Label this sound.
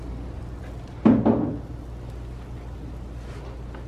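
knock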